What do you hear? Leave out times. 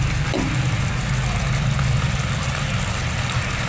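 Chicken feet adobo frying and sizzling steadily in a wok in its reducing sauce. A metal spatula clinks and scrapes against the pan in scattered sharp strokes as the feet are stirred and turned.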